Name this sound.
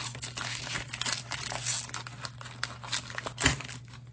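booster pack wrapper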